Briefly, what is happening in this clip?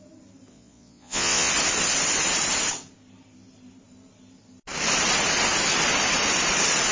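Aluminium pressure cooker whistling.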